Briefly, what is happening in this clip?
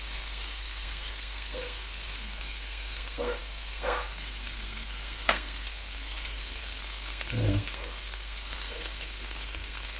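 Food frying on a carbon steel griddle: a faint, steady sizzle.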